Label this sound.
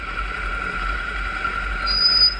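motorcycle engines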